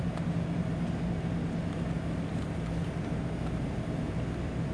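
Steady low hum with an even hiss over it: the room's background noise.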